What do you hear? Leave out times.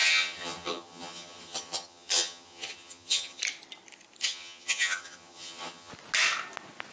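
Raw eggs being cracked on a steel kitchen knife blade over a ceramic plate: a long series of sharp, irregular taps and cracks of eggshell on metal, with the crunch of shells being pulled apart and the odd clink of the knife against the plate.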